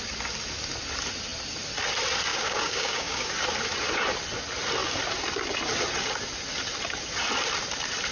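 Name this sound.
palm leaves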